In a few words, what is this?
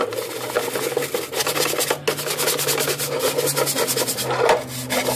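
scrubbing brush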